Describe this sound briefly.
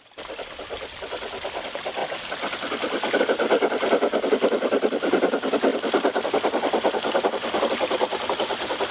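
G-scale model train rolling over a metal girder bridge and trestle, its wheels clattering quickly and steadily on the track, with a small garden stream trickling below.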